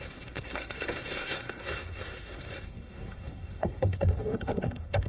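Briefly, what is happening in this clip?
Hand tools clinking and knocking against metal under the hood as the alternator's mounting bolts are tightened with a socket wrench. The clicks are scattered.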